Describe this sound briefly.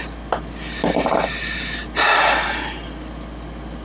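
Small metallic clicks and taps from handling a banana plug and microphone cable.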